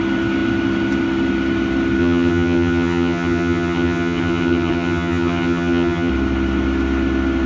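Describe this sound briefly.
Rolls-Royce RB211 turbofan engines of a Boeing 757-300 heard from inside the cabin over the wing during the climb after takeoff: a loud, steady drone with a low rumble and a steady buzzing hum.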